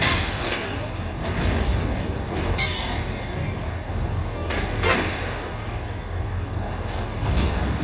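Truck-mounted crane lifting a slung bundle of steel beams, its engine running with a steady low rumble under the load. Several metal clanks and scrapes from the steel come through over it. One clank, about two and a half seconds in, rings briefly.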